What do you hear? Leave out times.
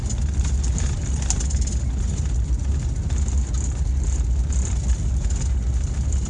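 A car driving slowly on a gravel road, heard from inside the cabin: a steady low rumble of engine and tyres, with gravel crackling and ticking under the tyres.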